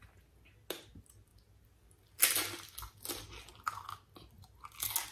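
Tortilla chips with taco dip being bitten and chewed close to the microphone: several crisp crunches with quieter chewing between them, the strongest about two seconds in.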